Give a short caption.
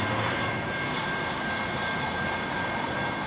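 Norfolk Southern freight train led by EMD diesel locomotives approaching from a distance, a steady even rumble with steady high-pitched tones above it.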